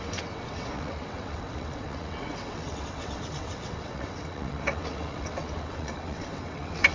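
A few light clicks and taps of metal parts as a new oil pickup pipe is held up and fitted to the engine block, with a couple of sharper clicks near the end. A low steady hum runs underneath.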